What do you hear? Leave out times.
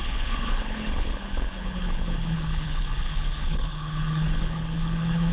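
Rally car engine pulling hard through the gears, its revs climbing and dropping again and again with each shift and lift on a fast stage.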